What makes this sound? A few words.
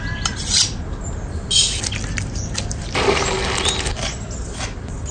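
rooster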